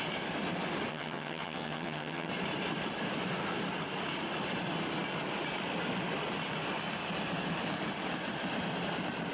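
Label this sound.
passenger train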